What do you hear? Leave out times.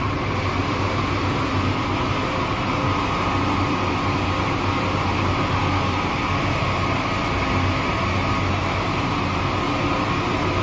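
Chiller-room machinery running: a steady, loud drone made of a low hum with a mid-pitched whine over it.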